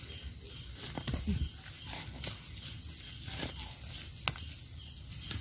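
A steady high insect drone runs throughout. Over it come scattered rustles and light snaps as termite mushrooms are pulled by hand from damp leaf litter and soil.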